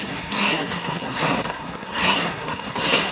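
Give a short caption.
Losi LMT RC monster truck's brushless electric motor whining in short rising bursts as the throttle is blipped, over tyres crunching and sliding on loose gravel.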